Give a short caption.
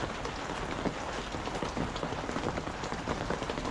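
Heavy rain falling steadily.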